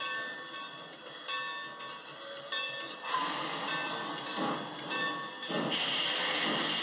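Steam locomotive, ex-Rahway Valley 2-8-0 No. 15, with its bell ringing slowly, about one stroke a second and a bit. From about three seconds in, a rush of steam builds into a loud steady hiss, as at a departure. Heard off a 1965 vinyl record.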